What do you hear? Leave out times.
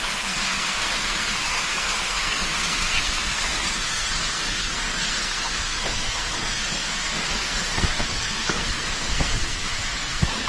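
Steady hiss of a waterfall's falling water.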